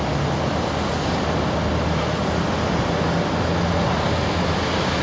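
Steady low rumble and hiss of distant road traffic.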